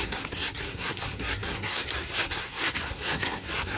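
Quick back-and-forth scrubbing on the expanded-metal grid of a braai, about five or six scraping strokes a second.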